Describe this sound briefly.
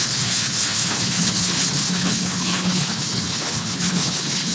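Blackboard duster rubbing back and forth across a chalkboard, wiping off chalk writing in quick repeated strokes.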